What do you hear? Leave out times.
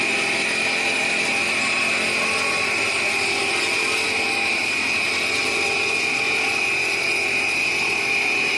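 2400 mm stretch film production line and winder running: a steady mechanical din with a constant high whine.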